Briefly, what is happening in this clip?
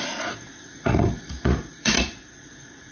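Steel cleaver mincing garlic on a wooden chopping board.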